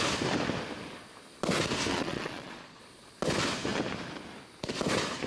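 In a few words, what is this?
firework cake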